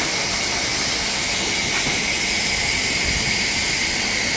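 Steam locomotive standing at a platform with a steady hiss of escaping steam.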